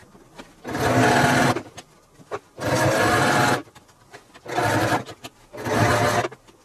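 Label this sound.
sewing machine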